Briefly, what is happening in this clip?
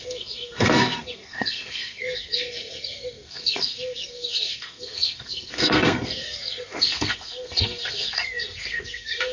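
Birds singing.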